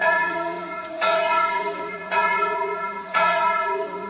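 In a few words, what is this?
church bell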